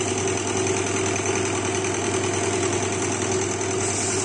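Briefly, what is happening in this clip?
Diesel fuel injection pump test bench running, its drive turning an inline injection pump that is being checked: a steady mechanical hum and whir.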